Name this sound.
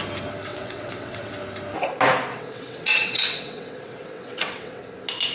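spoon and glass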